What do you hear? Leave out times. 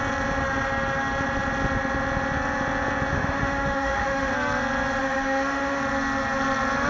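Scout X4 quadcopter's electric motors and propellers whining steadily in flight, as picked up by its own onboard camera, over a low rushing underneath.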